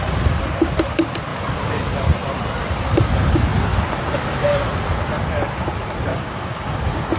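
Wind rumbling on the microphone, with a few sharp clicks and knocks: a cluster about half a second in, one around two and a half seconds in and more near the end.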